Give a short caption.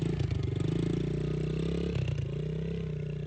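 Yamaha TT-R110 dirt bike's small single-cylinder four-stroke engine running close by under light throttle as it rides off.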